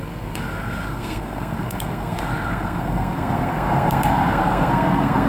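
Computer mouse clicking: two quick pairs of sharp clicks, about one and a half seconds in and again about three and a half seconds in, over faint room noise.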